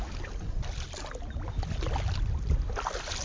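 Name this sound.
kayak paddle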